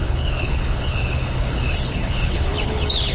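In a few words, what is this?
bird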